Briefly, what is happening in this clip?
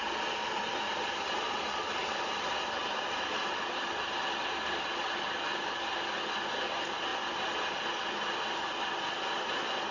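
Small electric animal-feed pellet mill running under load while pressing feed into pellets: a loud, steady machine drone with several high whining tones.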